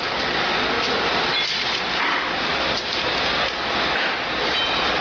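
Xsheen A3+ electric business card cutter running: a steady mechanical whir broken by a sharp knock every half second to second as sheets are fed and cut into cards.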